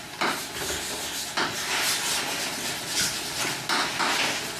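Chalk writing on a blackboard: faint, irregular scratching strokes and light taps of the chalk as a word is written.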